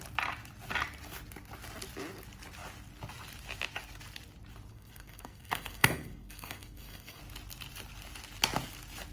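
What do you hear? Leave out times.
Plastic shipping package wrapped in clear plastic wrap crinkling and rustling as it is handled and cut open with scissors, with a few sharp, louder clicks.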